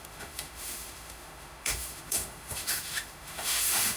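Light handling noise: scattered sharp clicks and taps, the two loudest close together about two seconds in, over a low steady hum.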